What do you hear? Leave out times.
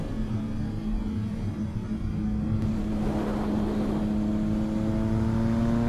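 Triumph Street Triple 675's inline three-cylinder engine running at highway speed, with wind noise.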